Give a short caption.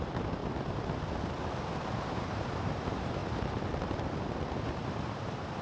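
Steady wind rush on the microphone mixed with the running and tyre noise of a motorcycle riding at road speed, about 50 to 75 km/h, through curves.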